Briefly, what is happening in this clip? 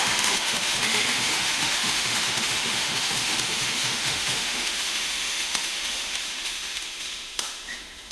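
Badminton arena crowd noise, a dense clapping-like din, over the sharp clicks of racket strikes on the shuttlecock during a rally.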